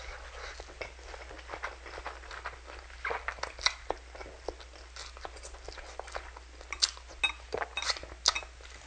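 Close-miked eating of spicy instant noodles: a slurp of noodles at the start, then wet chewing with many sharp mouth clicks and smacks.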